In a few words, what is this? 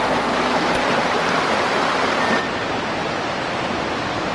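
river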